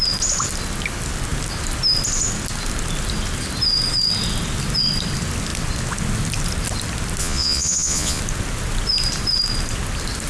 Picos de Urbion, Soria, Spain - Picos de Urbion - paisagem sonora
Uma paisagem sonora de Picos de Urbion, junto ao nascimento do rio Douro. Mapa Sonoro do rio Douro. A soundscape from Picos de Urbion, next to the source of the Douro river. Douro river Sound Map.
May 2013